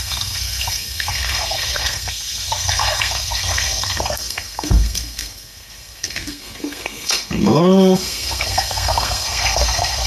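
Carbonated water poured from a plastic bottle into a glass electric kettle, running and fizzing steadily for about five seconds. A thump follows as the pour ends, then a click and a short rising hum about seven and a half seconds in, and another click near the end.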